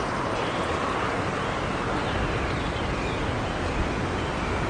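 Steady outdoor background hiss of wind on the microphone, with a faint high bird trill right at the start.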